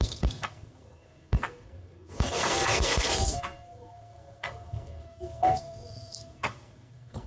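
Sink tap running for about a second, rinsing the straight razor mid-shave. A wall clock ticks about once a second, with a few other sharp clicks around it.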